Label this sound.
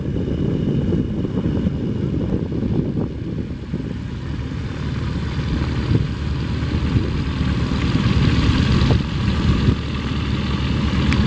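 turboprop aircraft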